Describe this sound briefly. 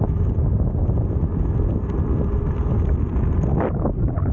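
Steady, loud wind rumble on the microphone from riding a KingSong S22 electric unicycle at speed.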